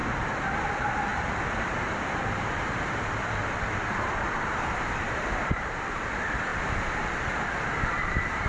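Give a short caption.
Steady outdoor rushing noise with heavy wind rumble on the microphone, over which faint distant shouts rise now and then.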